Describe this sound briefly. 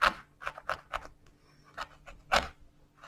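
Felting needle stabbing through wool roving into a felting board.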